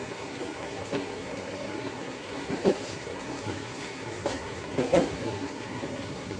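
Train running on the rails, heard from inside the cab: a steady rumble broken by a few sharp wheel clacks over rail joints and points, the loudest about three and five seconds in.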